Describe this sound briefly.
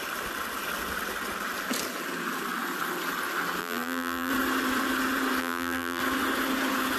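McLane reel mower driven by a 2000 W brushless DC motor in place of its gas engine, running as it is pushed across short lawn grass: the whir of the motor, chain drive and spinning reel.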